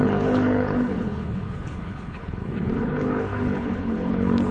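Car engines running close by, their pitch sinking during the first second, then swelling and rising again about two and a half seconds in as a vehicle moves off.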